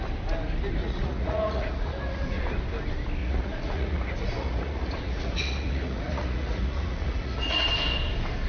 Total time about 36 min: recording divided in 4 sections: A, B, C, D. Here is the third: C.